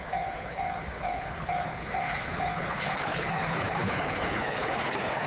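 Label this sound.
train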